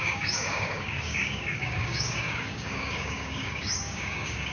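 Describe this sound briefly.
Outdoor bird and insect chorus: a steady high insect whine.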